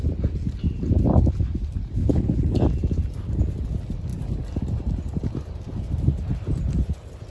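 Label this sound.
horse hooves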